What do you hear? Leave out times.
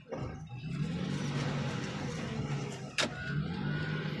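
Heavy machine's engine running hard, its pitch rising and falling with the load, as it works a car over.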